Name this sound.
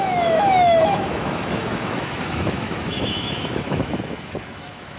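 police siren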